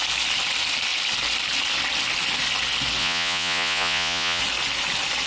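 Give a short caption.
Food sizzling steadily in hot oil.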